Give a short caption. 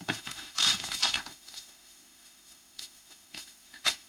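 Oracle cards being handled and shuffled on a table.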